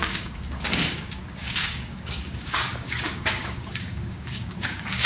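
Footsteps on a concrete walkway scattered with dry leaves, about two steps a second, over a steady low rumble.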